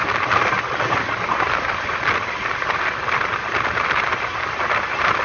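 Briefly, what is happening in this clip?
Passenger train running at speed, heard from an open coach door: a steady rush of wind and wheel-on-rail noise.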